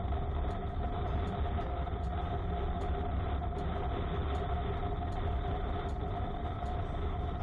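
Honda Africa Twin motorcycle cruising at a steady speed, its engine running under heavy wind rush and road noise on the bike-mounted camera.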